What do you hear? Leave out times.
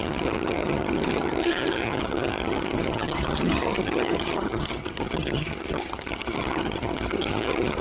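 Mountain bike riding over rough dirt singletrack: tyres rolling and crunching on loose dirt and stones, with frequent rattling clicks and knocks from the bike over the bumps.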